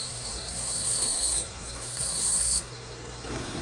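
Crickets chirring faintly in two high-pitched trills of about a second each. A soft rustling sets in near the end.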